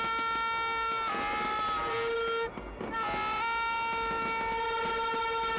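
Horns blowing long, steady, very loud notes, several tones layered, with short breaks about one and a half and two and a half seconds in.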